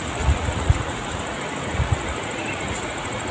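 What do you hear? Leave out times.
Insects chirping in a faint, steady, fast-pulsing high trill, with a few soft low thumps.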